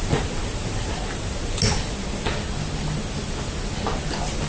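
A few faint clicks and ticks, the sharpest about two seconds in, over a low steady hum that comes in shortly after.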